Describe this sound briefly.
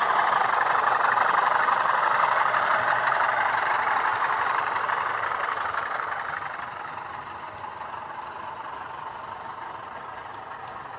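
Model diesel locomotive engine sound from DCC sound decoders through small speakers.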